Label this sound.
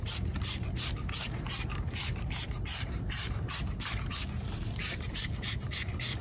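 spray bottle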